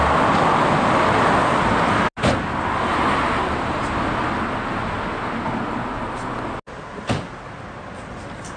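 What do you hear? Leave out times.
City street traffic in a series of abrupt cuts: motor vehicles running and passing. In one stretch an engine hums steadily, and later a large vehicle passes close by with a loud rush of engine and tyre noise.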